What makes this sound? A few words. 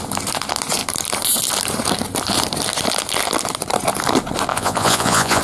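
foil wrapper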